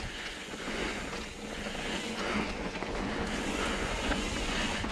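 Mountain bike rolling downhill on a dirt singletrack: a steady rush of tyre and trail noise with a low rumble, wind buffeting the microphone, and a couple of low thumps from bumps right at the start.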